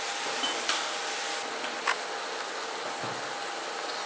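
Onion-tomato masala sizzling steadily in a frying pan, with three light clicks of a silicone spatula against the pan as it is stirred.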